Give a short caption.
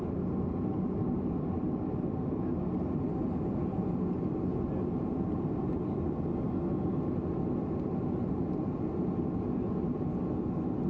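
Steady cabin drone inside a Boeing 737-500 airliner: a loud, even rumble with a couple of steady tones over it.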